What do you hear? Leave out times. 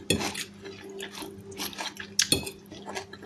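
Metal utensil tossing a yogurt-dressed salad on a ceramic plate: faint, irregular clinks against the plate and soft wet squishes of lettuce and dressing.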